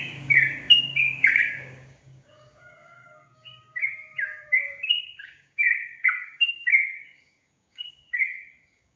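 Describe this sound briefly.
Yellow-vented bulbul (trucukan) singing: two bouts of quick, chattering notes, each note a short downward slide.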